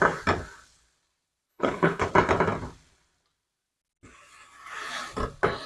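A few dull knocks and thuds as bread rolls are pressed down into a nonstick frying pan, first by hand and then with a plastic slotted spatula, with the pan shifting on the stove grate. The sound cuts out completely twice for about a second.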